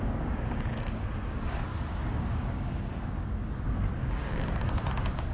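Steady low rumble of outdoor background noise, with a brief run of faint clicks about four seconds in.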